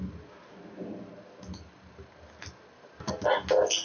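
Clicking at a computer: a few faint scattered clicks, then a quick run of louder clicks in the last second.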